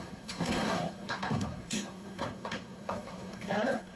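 A few light clicks and taps of a utensil against a mixing bowl while cake batter is being poured into a baking dish, with brief speech.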